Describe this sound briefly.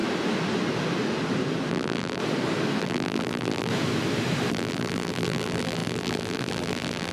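Electric-locomotive-hauled passenger train running through a station without stopping.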